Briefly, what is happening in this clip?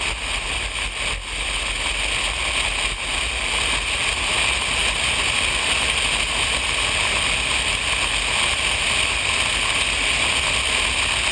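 Cessna 180 floatplane's engine and propeller running steadily at a loud, even drone.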